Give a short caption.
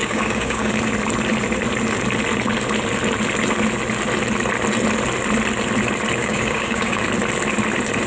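Shrimp in coconut-milk sauce bubbling at a simmer in a pan.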